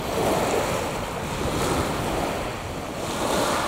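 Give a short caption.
Outdoor waterside wind and water.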